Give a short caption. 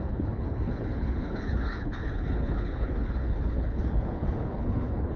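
Freight cars of a manifest train rolling past close to the track: steel wheels on the rails, loud and steady, with repeated clacks as the wheels cross the rail joints.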